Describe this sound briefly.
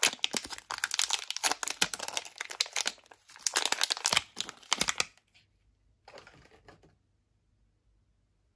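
Thin clear plastic film wrapper of a bar soap being crinkled and torn open by hand.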